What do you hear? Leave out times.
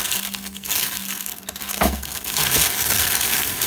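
Grey plastic postal mailer crinkling and rustling as it is handled and opened by hand, with clear plastic zip bags rustling as the contents come out.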